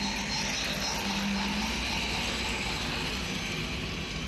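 Toy train running along plastic track, its wheels and wagons giving a burst of sharp clicks and rattles in the first two seconds, then a steady rattle as the freight wagons pass close by.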